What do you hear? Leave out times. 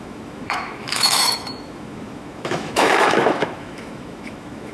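Whole coffee beans dropped into a small glass jar standing on a coffee scale, in several separate bursts of quick rattling clicks, the dose being topped up a few beans at a time.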